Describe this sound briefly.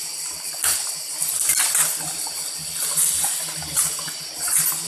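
Dry leaf litter rustling and crunching as someone moves and works on the forest floor.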